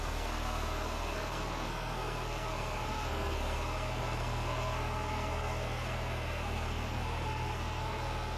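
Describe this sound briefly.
John Deere tractor's diesel engine running steadily as it drives a rotavator through the soil, with a steady low hum.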